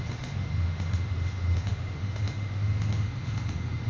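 Computer mouse clicking repeatedly at an uneven pace, a few sharp clicks a second, each click placing the next node of a line drawn with CorelDRAW's Bezier tool. A faint steady hum and a thin high whine sit underneath.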